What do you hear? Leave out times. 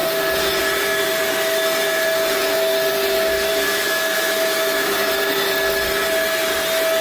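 Shark upright vacuum cleaner running steadily while vacuuming an area rug, its motor holding a constant pitch.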